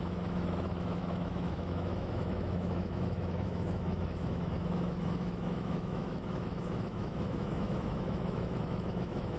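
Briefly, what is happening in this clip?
Robinson R22 helicopter running, heard from inside the cockpit.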